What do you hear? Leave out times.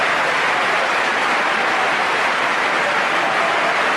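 Audience applauding a live opera performance: dense, steady clapping, with a few voices faintly calling out over it.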